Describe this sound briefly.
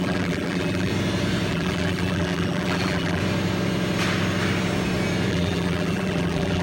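Electric arc welding: a steady buzzing hum from the welding arc and machine.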